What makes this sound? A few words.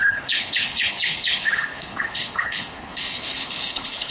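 bird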